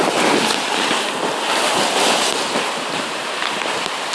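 Heavy rain, a dense hiss with many sharp irregular taps as raindrops strike the phone's microphone.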